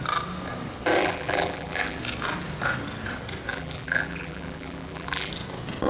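Boiled crayfish shells being cracked and peeled by hand and eaten, heard as a string of short, sharp crackles and mouth sounds, with one sharper crack near the end.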